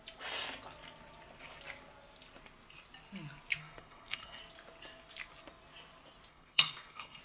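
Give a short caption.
Metal spoons and forks clinking and scraping against plates while eating, in scattered light clicks.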